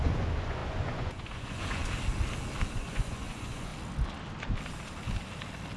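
Wind buffeting the microphone of a camera on a moving bicycle, with tyre noise from the trail. About a second in, the buffeting eases and scattered sharp clicks and rattles from the bike come through.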